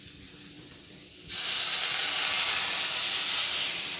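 Water poured into a hot pan of fried spice paste, yam and potato. A faint sizzle comes first; about one and a half seconds in, a sudden loud steam hiss rises as the water hits the hot oil, then slowly eases off.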